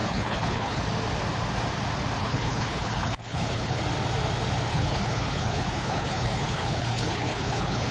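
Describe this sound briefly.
Fire engines' engines running at a steady idle.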